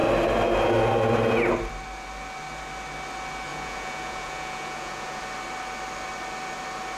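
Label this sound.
stepper motor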